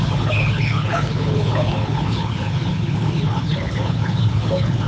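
Chickens clucking, with short scattered bird calls, over a steady low hum.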